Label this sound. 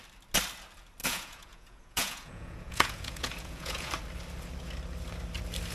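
hammer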